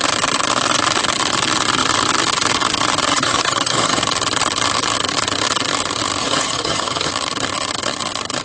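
Hand-spun caster wheel whirring on its axle in a metal swivel bracket, a steady rattling whir that slowly dies away as the wheel coasts toward a stop.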